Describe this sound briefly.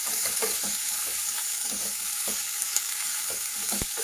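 Chopped onions sizzling steadily in hot oil in a kadai on a medium flame. A spatula stirs them with irregular scrapes and taps against the pan.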